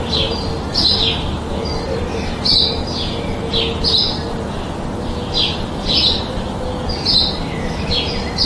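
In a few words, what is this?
chirping animal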